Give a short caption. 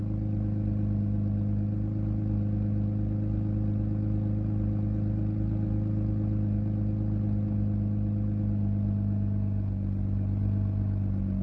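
2012 Jeep Wrangler JK's 3.6-litre V6 idling steadily just after starting. It runs through a straight-pipe exhaust: the muffler is cut off and only the factory resonator is left.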